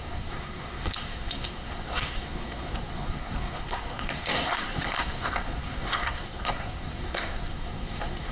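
Scattered light clicks and taps at irregular intervals, a few each second, from plastic clamp parts and a screwdriver being handled and fitted together.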